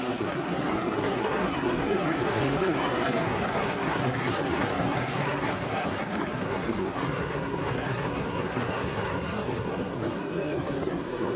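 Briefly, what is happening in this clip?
Yamaha RX-King 2007's two-stroke single-cylinder engine under way, fitted with its stock catalytic muffler. Its pitch falls and rises with throttle and gear changes. Wind buffets the microphone.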